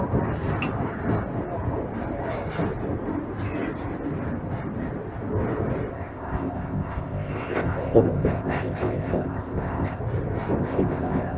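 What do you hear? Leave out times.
Konstal 803N tram running along street track, heard from the driver's cab.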